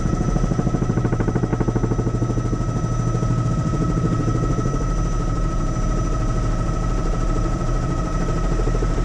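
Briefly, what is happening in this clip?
Helicopter in flight: the steady beat of the rotor over engine noise, with a constant high turbine whine.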